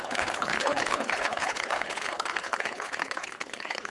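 Studio audience applauding, a dense patter of many hands clapping that gradually dies down.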